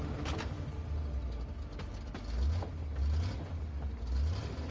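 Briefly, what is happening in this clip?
A van's engine running low and rumbling as the van pulls up, swelling a few times, with several sharp clunks of its doors being opened.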